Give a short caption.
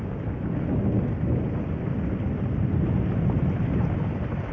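Steady rain falling, with a low rumble of thunder underneath.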